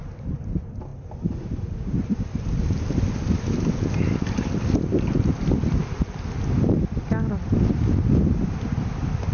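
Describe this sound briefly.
Gusty wind rumbling hard on the microphone, with honey bees from a swarm buzzing around as they are shaken and gathered into a nuc box.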